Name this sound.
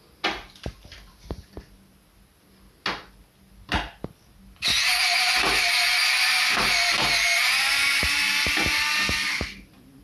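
electric screwdriver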